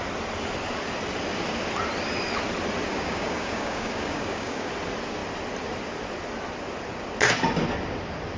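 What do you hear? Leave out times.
Steady wind noise on the microphone.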